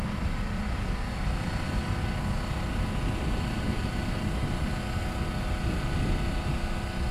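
J&M seed tender's engine and conveyor running steadily, filling planter seed tanks through its discharge hose.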